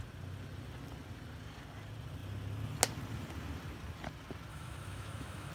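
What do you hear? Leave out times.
Toyota Tacoma pickup crawling slowly over a rutted, rocky dirt trail, its engine running low and steady.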